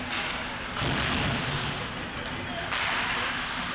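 Ice hockey play in a rink: a rush of noise from skates and spectators, heaviest about a second in and again near the end, with light knocks of sticks and puck.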